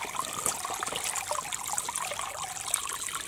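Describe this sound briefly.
Water trickling over rock into a small pool.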